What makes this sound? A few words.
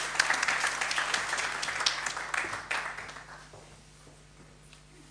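applause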